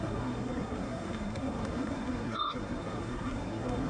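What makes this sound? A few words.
vehicle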